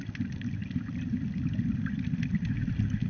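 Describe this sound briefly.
Scuba diver breathing through a regulator, heard underwater.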